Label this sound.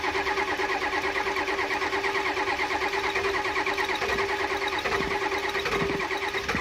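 starter motor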